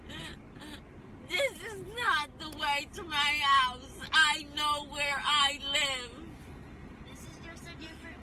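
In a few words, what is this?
car interior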